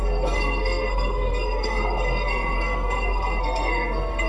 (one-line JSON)
{"title": "gorod Vorkuta, République des Komis, Russie - easter bells", "date": "2014-04-20 10:34:00", "description": "Eester bells rung by hand.", "latitude": "67.51", "longitude": "64.07", "altitude": "173", "timezone": "Europe/Moscow"}